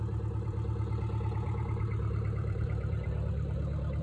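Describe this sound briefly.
1972 GMC Astro cabover truck's diesel engine idling steadily.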